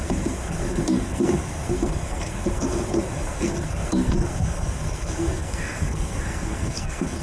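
European goldfinch pecking and cracking seeds on a feeder tray close to the microphone: irregular short taps and clicks, the sharpest about four seconds in.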